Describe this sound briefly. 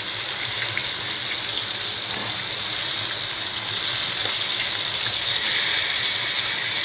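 Chicken pieces frying in oil in a steel pan, a steady sizzle throughout.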